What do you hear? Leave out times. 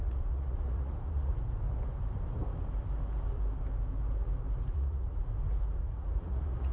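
Bicycle riding along a path: steady wind rumble on the microphone and rolling tyre noise, with a few scattered sharp clicks.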